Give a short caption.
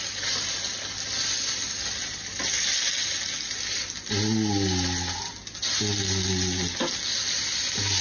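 Duck breast fillet sizzling steadily as it sears skin-side and sides in hot lard and butter in a frying pan, turned now and then with metal tongs. This is the sealing stage before the duck goes into the oven.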